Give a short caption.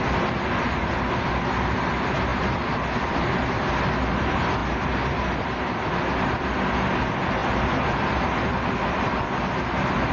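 Steady, unbroken running noise of a moving vehicle, with a faint steady tone over it.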